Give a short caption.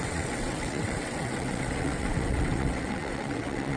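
2008 Peterbilt 388's Caterpillar diesel engine idling steadily.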